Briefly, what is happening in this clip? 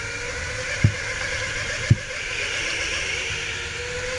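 Go-kart heard from on board while racing, its drive whine rising and falling with speed through the corners, with a few sharp knocks along the way.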